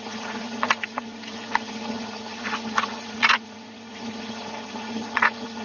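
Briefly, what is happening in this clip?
Scattered clicks and knocks as plastic-wrapped drill press parts are handled and set down on a wooden workbench.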